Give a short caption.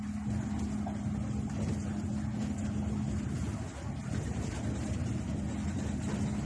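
Inside a moving intercity coach at the driver's seat: the bus's engine drone and road noise at cruising speed, loud and steady.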